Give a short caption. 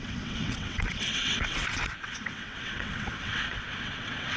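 Wind buffeting the microphone and water rushing past the hulls of a sailing catamaran under way.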